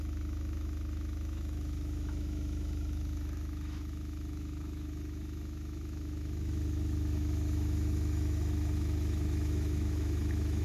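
12-inch Aura Indigo subwoofer playing a steady 25 Hz test tone, a deep hum with its overtones. It gets louder about six seconds in as the amplifier gain is turned up toward maximum.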